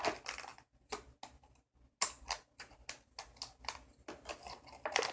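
Scissors snipping through a stiff clear plastic blister pack, the plastic crackling as it is handled. A run of short, irregular clicks and crinkles, with a brief pause about two seconds in and a louder cluster near the end.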